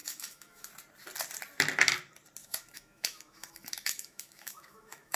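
Foil Pokémon booster pack wrapper crinkling and crackling as it is handled, loudest about one and a half seconds in, with scattered small clicks. Near the end, scissors snip at the wrapper to cut it open.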